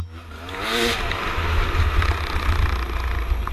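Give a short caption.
Dirt bike engine revving up and down again and again as the bike is ridden along a twisting trail, with sharp clacks and knocks scattered through it and a heavy low rumble of wind on the helmet camera.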